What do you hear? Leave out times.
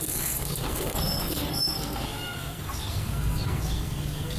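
Budgerigars chirping in short scattered calls.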